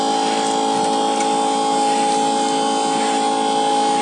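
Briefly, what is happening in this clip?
LCD separator machine's built-in vacuum pump running with a steady electric hum, holding the phone screen down on the heated plate for glass separation.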